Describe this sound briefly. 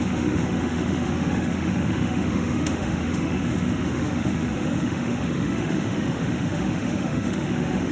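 Fish braising in a bubbling sauce in a pan on the stove, heard as a steady low rumble with a few faint ticks.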